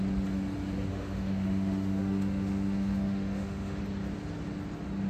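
A steady motor hum at a constant pitch over a low rumble.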